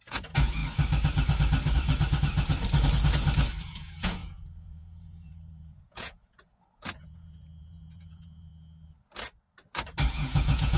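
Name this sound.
car engine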